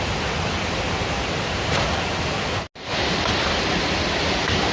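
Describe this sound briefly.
Steady rushing noise.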